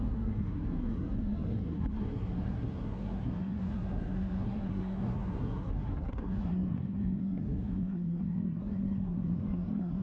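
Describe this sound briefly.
Honda CB500F's parallel-twin engine running under way, its revs rising and falling through the bends, with wind noise on the microphone.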